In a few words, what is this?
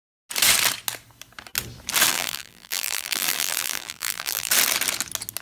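plastic bag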